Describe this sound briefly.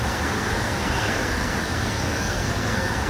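Steady low outdoor background rumble, like distant city traffic.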